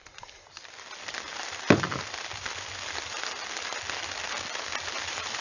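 Steady crackling hiss of light rain, setting in about half a second in, with one sharp knock about one and a half seconds in.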